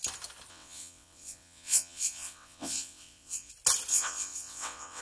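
Irregular sharp clicks and clinks of small hard objects, with louder knocks about two and four seconds in and a brief ring after one knock near the middle.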